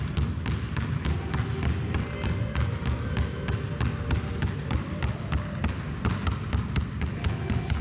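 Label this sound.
basketball dribbling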